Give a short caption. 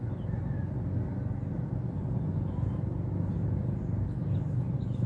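Steady low outdoor background rumble.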